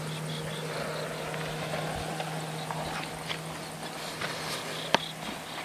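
Steady drone of a distant motorboat engine, holding one low pitch, with a single sharp click about five seconds in.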